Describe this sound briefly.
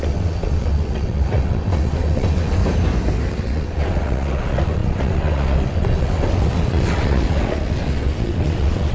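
Freight train of covered hopper cars rolling past at close range: a steady, loud rumble of steel wheels on rail, with scattered clacks from the wheels and couplers.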